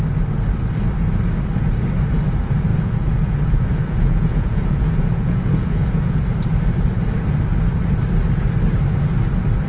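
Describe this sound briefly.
Road noise heard inside a car cruising at highway speed: a steady low rumble of tyres and engine with a lighter hiss of tyres and wind above it.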